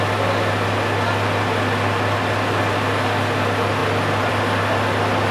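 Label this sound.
diesel engine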